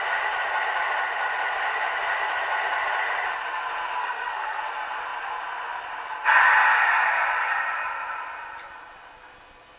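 Soundtraxx Tsunami decoder playing its dual EMD 567 prime mover sound through the HO-scale E8's two tiny speakers, idling thin and without bass. About six seconds in, a louder rushing sound cuts in suddenly, and then everything fades away over about three seconds.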